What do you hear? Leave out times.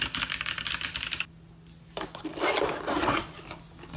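Cardboard box and plastic packaging handled, rustling and crinkling, as keyboards are unboxed.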